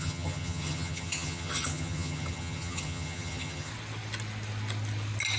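Metal fork clinking and scraping against a ceramic salad bowl a few times, the sharpest clink near the end, over a low steady hum.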